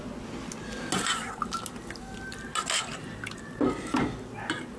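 Metal spoon stirring cubed raw fish in lime juice in a stainless steel bowl, clinking and scraping against the bowl: a handful of sharp clinks starting about a second in.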